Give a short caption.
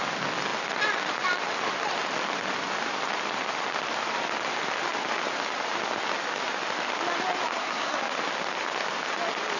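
Steady, heavy rain falling on leaves and splashing into a puddle.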